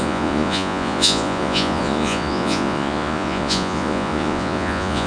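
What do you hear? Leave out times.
Close-up chewing and lip-smacking of a person eating rooster curry and rice by hand: scattered short wet clicks and smacks.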